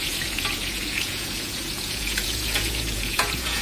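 Chicken pieces sizzling in oil on a large flat metal griddle, with metal spatulas scraping and clinking on the plate as they are turned; one sharper clink comes near the end.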